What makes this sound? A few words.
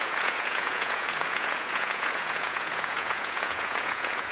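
audience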